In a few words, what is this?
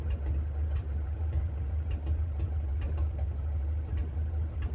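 tractor engine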